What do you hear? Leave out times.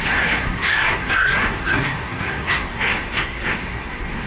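Container truck, a semi-trailer tractor hauling a shipping container, pulling away with its diesel engine running.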